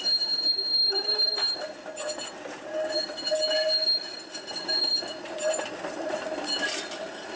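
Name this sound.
streetcar wheels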